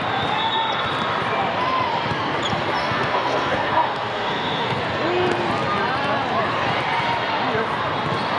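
Indoor volleyball in a large, echoing hall: a constant din of many voices from players and spectators, with balls being struck and bouncing on the court floor.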